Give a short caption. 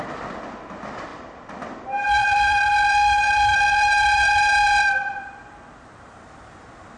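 Trains passing at close range. First a train runs by loudly.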